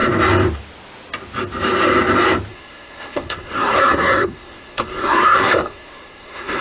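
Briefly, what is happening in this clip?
Flat hand file rasping along the edge of a steel part held in a vise, in about seven separate strokes with short pauses between them.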